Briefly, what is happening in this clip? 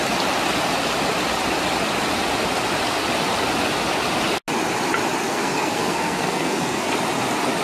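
River water rushing steadily.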